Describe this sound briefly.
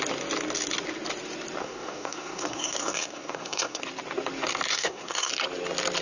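Thin plywood mold panels being torn and pried off the inside of a fibreglass boat hull: irregular cracks, snaps and scraping of splitting wood.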